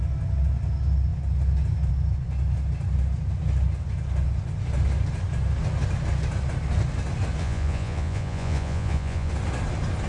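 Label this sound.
freight train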